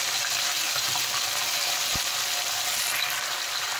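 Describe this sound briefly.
Salt-and-turmeric marinated chicken pieces sizzling steadily in hot mustard oil in a kadai.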